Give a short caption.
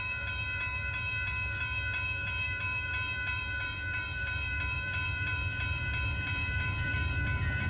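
Railroad crossing warning bells ringing steadily with a rapid, even beat. Under them.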